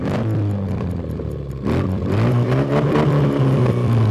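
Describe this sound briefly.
Mini Cooper engine being revved, the pitch sweeping up and falling back.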